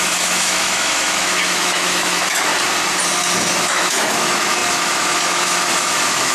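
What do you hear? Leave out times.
Garbage truck engine running steadily while its hydraulic crane lifts a wheeled dumpster and tips it into the rear hopper.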